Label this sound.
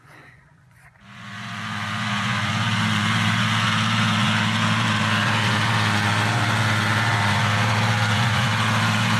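paramotor engine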